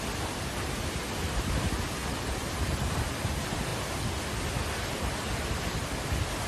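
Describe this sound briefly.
Tall waterfall plunging down a cliff into a pool: a steady, unbroken rush of falling water.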